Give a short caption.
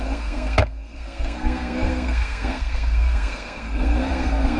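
KTM 300 two-stroke dirt bike engine being ridden hard, the revs rising and falling over and over as the throttle is worked. A few sharp knocks and clatters sound over it.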